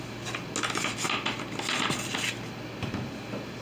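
Spice jars being handled and shaken over the pan: a quick run of clicks and rattles from about a second in, lasting a couple of seconds, with a few fainter clicks after.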